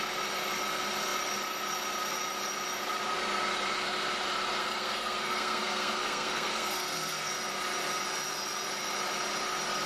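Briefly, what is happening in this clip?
Vacuum cleaner running steadily, its hose nozzle held up to a spinning grinding wheel, with the motor of a home-built tool-and-cutter grinder running underneath while the wheel is dressed with a diamond dresser.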